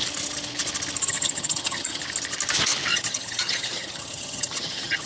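Heavy-duty steel wire brush scrubbing rusty metal at the engine's ignition coil mount points: a scratchy, clinking scrape made of many small ticks, with one sharper click about two and a half seconds in.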